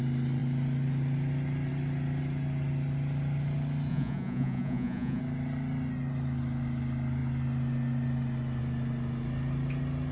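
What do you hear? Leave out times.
Engines of a Toyota Land Cruiser 79 pickup and the 34-ton truck it is towing, running steadily under load as they pull through mud. The drone holds level.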